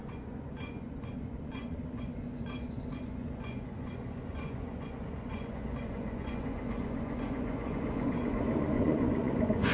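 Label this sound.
level crossing bell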